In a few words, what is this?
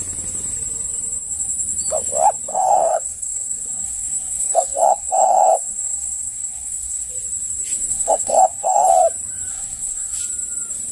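dove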